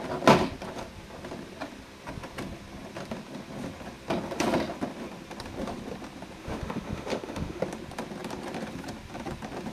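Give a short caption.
Clear plastic blister packaging being handled and shifted in its box, crinkling and crackling irregularly, with four sharper plastic cracks spread through.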